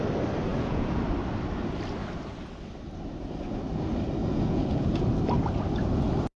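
Wind rumbling on the microphone over surf on an open beach, a steady noise that dips briefly in the middle and cuts out abruptly just before the end.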